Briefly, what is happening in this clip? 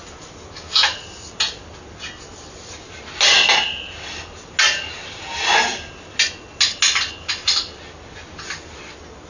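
Metal tubes of a desk frame knocking and clinking together as they are handled and fitted, some strikes ringing briefly. Scattered knocks throughout.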